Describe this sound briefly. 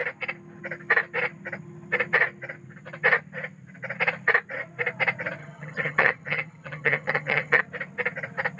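A chorus of frogs croaking.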